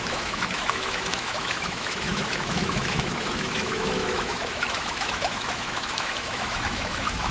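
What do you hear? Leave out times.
Heavy thunderstorm rain falling steadily.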